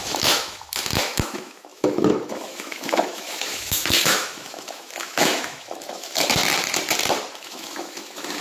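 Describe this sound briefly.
Plastic bubble-wrap packaging being handled and pulled open: irregular crinkling and crackling with several sharp snaps.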